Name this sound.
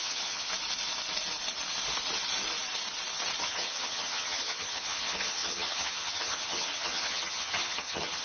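frying food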